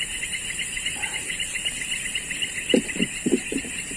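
Insects chirring steadily: a fast pulsing trill and a high, even whine. About three seconds in come a few short low thumps.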